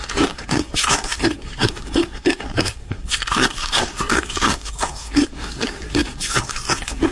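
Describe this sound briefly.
Hard ice being chewed right at a lapel microphone: loud, rapid crunching of the ice breaking between the teeth, with a couple of brief pauses.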